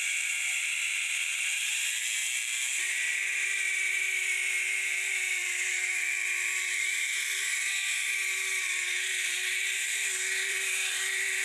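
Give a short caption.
Lindberg HO switcher locomotive's electric motor and belt-and-gear drive running with a loud whirring grind; the motor bearings are worn out.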